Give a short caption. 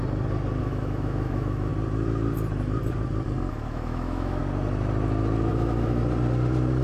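Sport motorcycle's inline-four engine running at low road speed.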